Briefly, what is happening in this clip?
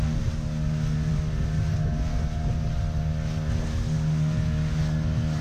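A boat engine running steadily and loud, with a steady hum of even tones.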